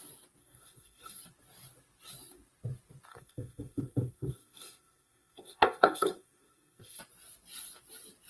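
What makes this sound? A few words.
rubbing paper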